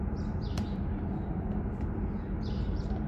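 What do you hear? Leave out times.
Small birds chirping in short, repeated calls over a steady low hum of outdoor background noise, with a few faint clicks.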